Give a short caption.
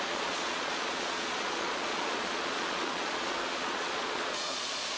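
Steady, loud noise of sawmill machinery running: conveyors and chain decks with no distinct knocks or tones.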